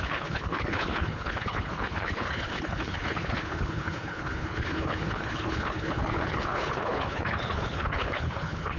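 Outboard-powered skiff running at speed across the water: a steady engine rumble under heavy wind rushing over the microphone, with frequent short slaps of water against the hull.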